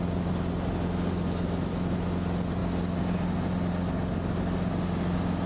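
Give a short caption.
Steady drone of a Robinson R22 helicopter in flight, engine and rotor heard from inside the cockpit, unchanging throughout.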